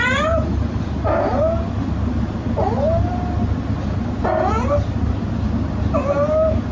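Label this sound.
cat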